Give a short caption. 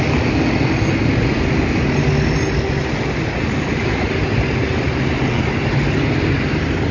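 Street traffic: cars and a motorbike driving past, a steady traffic noise with engines swelling and fading as vehicles go by.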